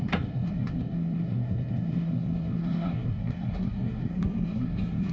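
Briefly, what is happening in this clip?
Pickup truck engine idling steadily, a low even hum, with a few faint knocks over it.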